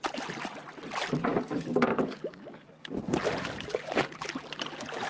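Hooked conger eel thrashing at the sea surface, splashing and churning the water in irregular surges.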